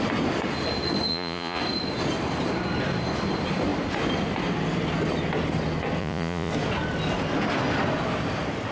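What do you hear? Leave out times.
Freight train of container flat wagons (Koki 104 type) rolling past: a steady rumble of wheels with repeated clatter over the rail joints.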